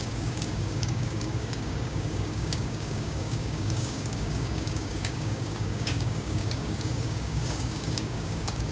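Yakitori skewers sizzling on a gas grill fired together with charcoal, with scattered small crackles and pops over a steady low hum.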